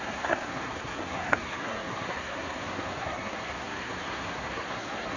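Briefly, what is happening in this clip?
Steady rushing of a small creek.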